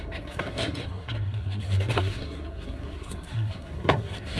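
A person climbing into the cockpit of a parked helicopter: scattered knocks and clicks against the airframe and clothing rustle, over a low steady rumble.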